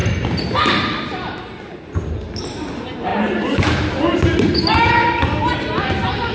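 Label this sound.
basketball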